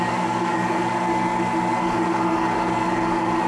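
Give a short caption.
Milling machine spindle running steadily with a drill bit in the chuck, giving an even motor hum.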